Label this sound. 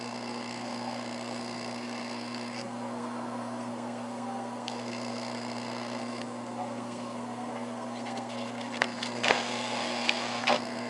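hummingbird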